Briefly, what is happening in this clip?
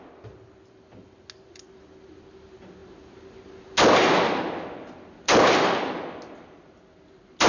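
Four shots from an HK USP .45 pistol, spaced unevenly.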